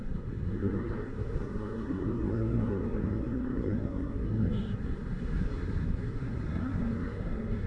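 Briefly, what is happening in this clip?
KTM motorcycles riding together, engines running with the revs rising and falling several times, over a constant rushing noise.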